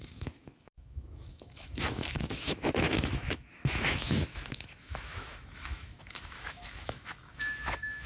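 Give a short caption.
Horses grazing at close range: many small crunches and clicks of grass being cropped and hooves on turf.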